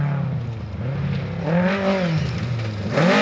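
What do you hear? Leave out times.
Rally car engines at full throttle, revving high and dropping back again and again through gear changes and lifts.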